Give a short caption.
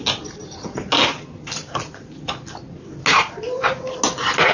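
Metal spoons clicking and scraping on plates, with wet chewing and slurping of yogurt-soaked chaat.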